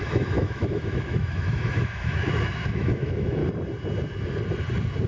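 Cessna Citation XLS+ business jet's twin Pratt & Whitney Canada PW545C turbofans idling, a steady high whine made of several held tones, with wind buffeting the microphone underneath.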